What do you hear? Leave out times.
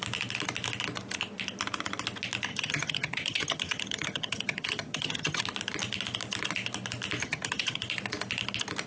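Typing on a custom 65% mechanical keyboard, a Typ65+ prototype with an FR4 plate, OP Black switches with MP68 springs and GMK keycaps.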